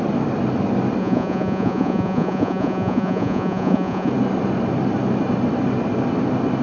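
Steady low background rumble with a faint high hum, unchanging throughout; room tone with no distinct events.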